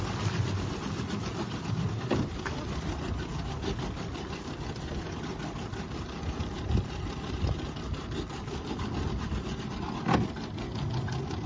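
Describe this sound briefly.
Motorboat engine running steadily, heard from on board, with the wash of the wake and wind over it. A few sharp knocks stand out.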